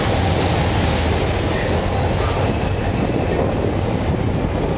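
CTA 2400-series 'L' train cars moving along the station platform on elevated track, with a steady low rumble of wheels on rail.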